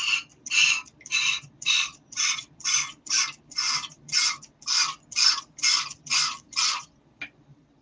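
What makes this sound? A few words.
scrubbing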